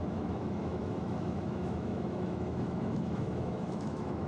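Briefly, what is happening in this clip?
Scania N113DRB double-decker bus under way, heard on board: its diesel engine and drivetrain running with a low hum and steady road noise, unbroken throughout.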